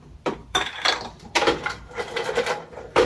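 Clinks and clatters of a glass blender jar being handled and seated on its base, starting about half a second in. Near the end the blender motor starts with a sudden loud burst.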